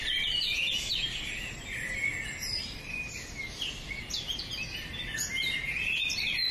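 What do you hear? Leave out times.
A chorus of small birds chirping and twittering without pause, many short, high calls overlapping.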